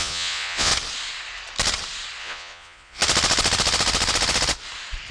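Suppressed full-auto AR-pattern machine gun firing steel-case ammunition: three short bursts, then a longer string of about a second and a half at a steady rapid rate. The gun cycles without a stoppage.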